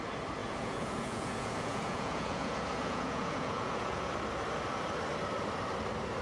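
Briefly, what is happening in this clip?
CrossCountry InterCity 125 (HST) passing close by, the MTU diesel engines of its class 43 power cars running.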